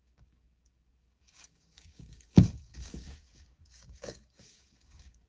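Crafting handling noises: a plastic bag crinkling and rustling under the work, with one sharp knock a little under two and a half seconds in.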